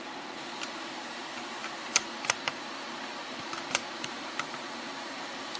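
Steady whir of a running inverter TIG welder's cooling fan (Longevity TigWeld 160SX), with a scattered handful of short, light ticks, most of them between about two and four seconds in.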